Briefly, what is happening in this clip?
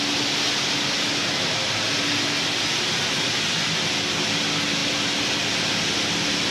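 Olive oil mill machinery running, the malaxer and centrifugal separator together making a loud, steady mechanical din. A hum runs through it and drops out briefly now and then.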